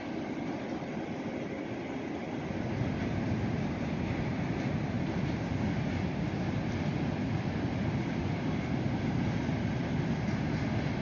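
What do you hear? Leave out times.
Providence & Worcester freight train's cars rolling steadily across a steel truss bridge, a continuous rumble of wheels on rail.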